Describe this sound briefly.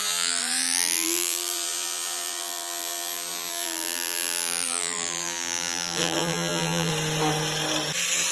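Handheld electric drill with a hole-saw core bit cutting holes through a plastic water tank wall. The motor whines.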